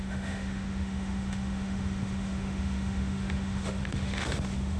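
Steady airliner cabin drone: a constant low hum and rumble that does not change, with a few faint clicks about four seconds in.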